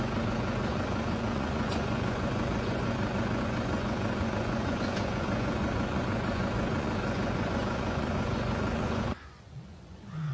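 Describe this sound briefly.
Steady low mechanical drone and rumble, like an engine running at idle, with a few faint clicks.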